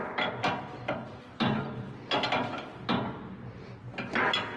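Socket ratchet wrench clicking in short, irregular strokes as the top bolt of a canister-style filter is tightened down, the canister held by hand so it does not spin.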